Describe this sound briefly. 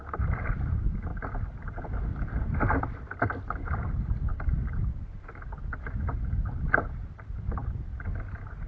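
Choppy waves slapping and splashing against a plastic kayak hull in a steady run of short hits, over a constant low rumble of wind on the microphone.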